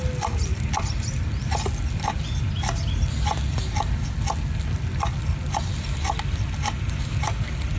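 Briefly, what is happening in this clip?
Cleaver chopping on a wooden cutting board.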